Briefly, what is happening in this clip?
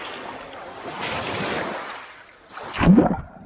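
Small waves breaking and washing over a pebble shingle beach, heard close at the water's edge.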